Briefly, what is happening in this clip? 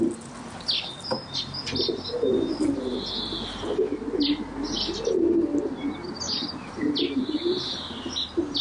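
Pigeons cooing in repeated low phrases, with short high bird chirps scattered among them.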